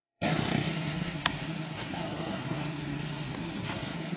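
A steady low motor rumble that cuts in after a brief silence, with a sharp click about one and a half seconds in.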